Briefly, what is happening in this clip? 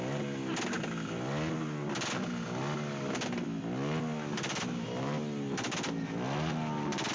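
Small commuter motorcycle revved hard over and over in the crowd.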